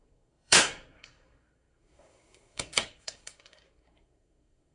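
A single .22 LR rimfire rifle shot about a second in, sharp and loud with a short ringing tail. About two seconds later comes a quick run of four or five sharp metallic clicks, typical of a bolt-action rifle's bolt being worked to eject and chamber the next round.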